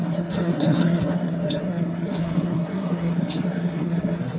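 A few light, scattered clicks and scrapes of a screwdriver working a pushrod cover tube down into its seat on a Harley-Davidson Milwaukee-Eight engine, over a steady low hum.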